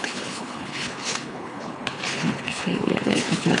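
A deck of yellow paper cards being shuffled and split by hand: soft, irregular rustling and sliding of card against card, busier in the second half.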